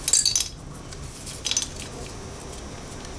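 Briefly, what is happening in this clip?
Small metallic clicks and clinks of hand tools and parts being handled at a motorcycle's cylinder head.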